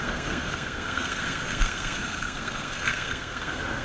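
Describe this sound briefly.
Water rushing and splashing right at the waterline alongside a sportfishing boat running slowly ahead, with the steady hum of its engine, as a blue marlin is held by the bill so water flows through its gills.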